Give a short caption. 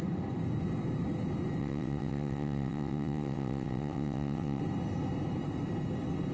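Steady in-flight noise of an Airbus A321-211 airliner: a constant rush of engine and airflow noise with a few faint, steady whining tones above it.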